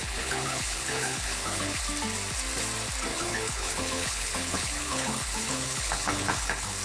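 Lamb pieces and bell peppers sizzling steadily in a hot wok as a wooden spatula stir-fries them, with a few quick knocks of the spatula against the pan a little past five and a half seconds in.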